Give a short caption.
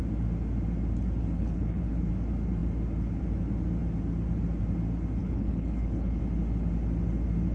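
Boeing 767-300 jet engines at climb power heard from inside the passenger cabin: a steady, unbroken roar with a low hum and a faint steady high whine.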